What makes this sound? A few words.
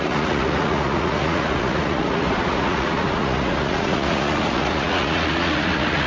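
background noise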